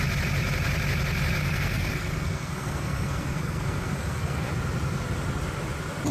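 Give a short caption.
Pickup truck engine running steadily.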